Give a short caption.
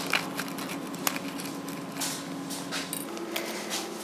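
Small plastic bag crinkling in gloved hands as tiny 1/8-inch bearings are picked out of it, with scattered sharp little clicks over a steady low hum.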